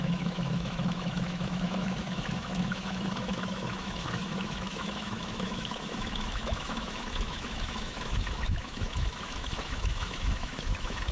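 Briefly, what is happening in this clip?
Spring water trickling and splashing steadily into a plastic jerry can as it is filled from a small hillside spring.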